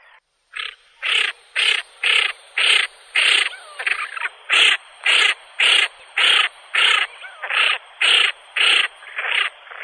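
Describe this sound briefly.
Common pochard calling.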